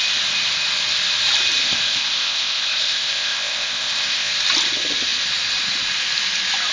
Hydrophone noise pollution at Karaköy, Istanbul
noisy underwater environments because of boat traffic